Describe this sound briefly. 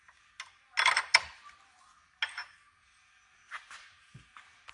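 Aluminium AN wrench clicking and scraping against an AN hose-end fitting as it is worked in short strokes to screw the fitting into the braided stainless PTFE hose.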